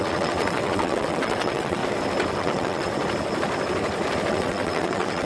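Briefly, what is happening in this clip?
Bell OH-58 helicopter in steady flight, heard from inside the cabin: a constant rushing engine-and-rotor noise with several fixed whining tones from its turboshaft engine, unchanging throughout.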